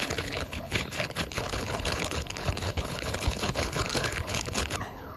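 Plastic Kurkure snack packet crinkling as crushed Kurkure crumbs pour out of it onto a steel plate. The crackling stops abruptly about five seconds in.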